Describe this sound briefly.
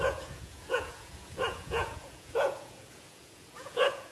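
Feral dogs barking.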